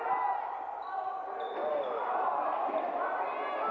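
A basketball bouncing on a gym floor during a game, with indistinct shouting voices of players and spectators echoing in the hall.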